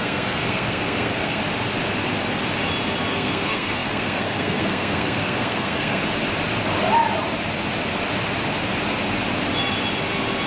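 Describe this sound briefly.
Tech Z5 five-axis woodworking CNC machining centre running, a steady loud rushing noise, with a few short spells of high-pitched whine and a couple of brief squeal-like glides as its tools machine the wooden workpiece.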